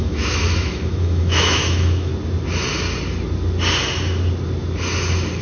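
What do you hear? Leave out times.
Loud, rhythmic yoga breathing.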